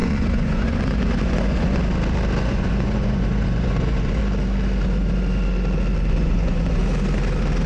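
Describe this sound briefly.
Motorcycle engine running on the move, its pitch rising several times as it accelerates, over a steady low rumble.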